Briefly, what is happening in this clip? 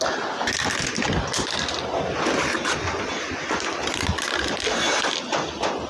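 Aerosol can of Slip Plate dry-film graphite lubricant being handled and sprayed, with scattered clicks and hiss.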